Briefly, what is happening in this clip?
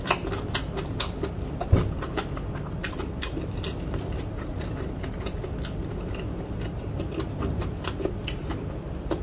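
Close-up chewing of fried rice eaten by hand.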